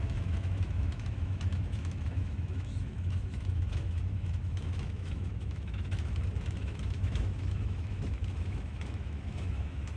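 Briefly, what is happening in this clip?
Road and engine noise inside a vehicle's cabin on a rough, bumpy road: a steady low rumble with scattered knocks and rattles.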